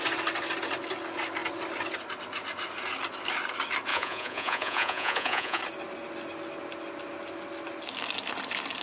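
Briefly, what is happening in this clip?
Wire whisk beating liquid waffle batter in a bowl, a fast clattering rattle of the tines against the bowl. It comes in spells.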